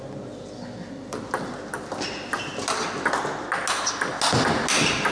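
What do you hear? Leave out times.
Table tennis rally.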